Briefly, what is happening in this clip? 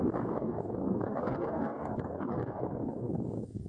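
Wind buffeting the camera microphone.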